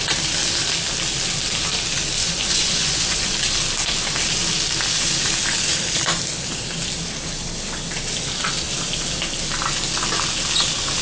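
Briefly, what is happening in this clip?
Chicken pieces sizzling in hot oil with onion, garlic and ginger in a thick kadai (wok), with a steady hiss. A metal spatula stirs and scrapes the pan, giving scattered clicks and scrapes.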